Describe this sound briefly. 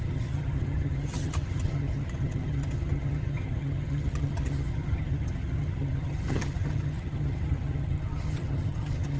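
Mercedes-Benz S550's twin-turbo V8 idling with a steady low rumble, on a car being diagnosed for a misfire, with a few faint clicks.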